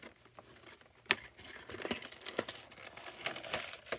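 Handling of a cardboard figure box and its clear plastic blister tray as the box is opened and the tray slid out: crinkling plastic and rustling card, with a sharp click about a second in.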